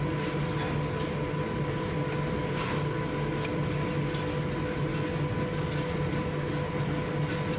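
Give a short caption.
A 1904 lathe running, its four-jaw chuck spinning a cast block while the tool faces it: a steady mechanical drone with a constant whine and a patter of small clicks.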